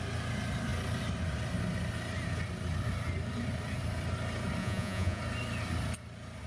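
A steady, loud motor drone, engine-like, with a sudden drop in level near the end.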